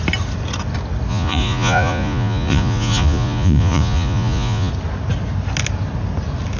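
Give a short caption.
Pick mattock chopping into soil and tree roots.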